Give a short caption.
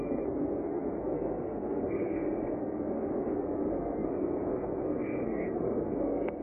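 Steady rushing background noise, with a few faint, short high cheeps from downy falcon chicks begging while being fed.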